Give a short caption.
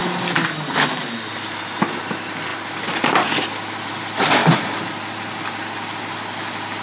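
Rear-loading Loadmaster garbage truck running.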